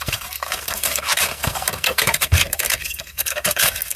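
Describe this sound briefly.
Cardboard and clear plastic packaging being handled and opened: a rapid, irregular run of crinkles, clicks and taps as an OBD2 adapter is worked out of its box and plastic tray.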